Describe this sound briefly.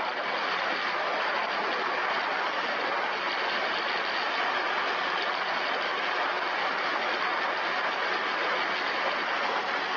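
ATV riding at a steady speed: an even, unbroken rush of engine and wind noise with no change in pace.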